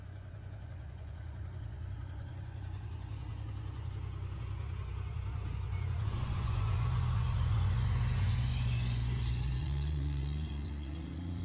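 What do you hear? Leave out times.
Fire engine's diesel engine idling.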